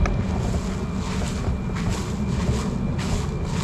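Wind buffeting the camera's microphone: a steady low rumble with uneven gusts, and a small click about a quarter second in.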